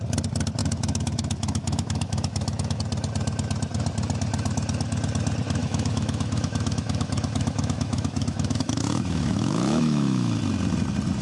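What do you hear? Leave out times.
2006 Harley-Davidson Sportster XL1200C's carbureted 1200 cc V-twin idling steadily through Screaming Eagle mufflers.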